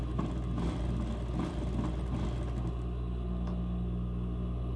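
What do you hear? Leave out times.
Industrial sewing machine running steadily as it stitches gathered fabric strips.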